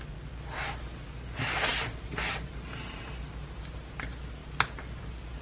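Soft rustles and scrapes of fingertips on paper as a planner sticker is lifted and pressed back down on a spiral-bound planner page, with one small sharp tick a little past four and a half seconds in.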